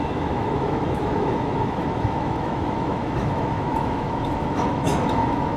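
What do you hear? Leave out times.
Inside the car of an electric commuter train running between stations.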